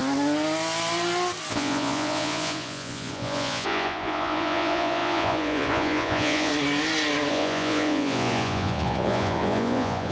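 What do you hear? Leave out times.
BMW 3 Series rally car driven hard on a tarmac stage: the engine revs climb through each gear and fall at the shifts and as it lifts for corners.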